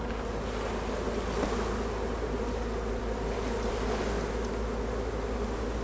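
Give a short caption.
Steady buzzing of a large cloud of honey bees as a package of thousands of worker bees is poured into a hive. The bees are confused rather than angry.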